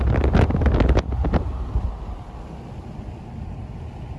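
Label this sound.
car wind noise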